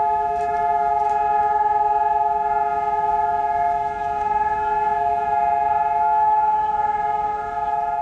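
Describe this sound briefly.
Israeli national mourning siren sounding one long, steady chord of several tones, held without any rise or fall.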